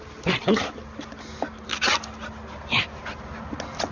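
A dog making a few short vocal sounds, about two seconds in and again about a second later, with a person laughing early on.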